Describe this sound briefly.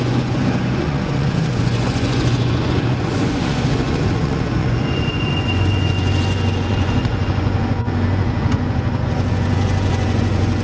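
CSX EMD GP38-2 and GP40-2 diesel-electric locomotives working a cut of boxcars close by, their diesel engines running under load with a steady drone.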